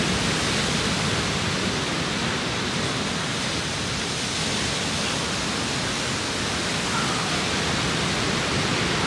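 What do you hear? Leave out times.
Lake Superior waves breaking and washing up the beach.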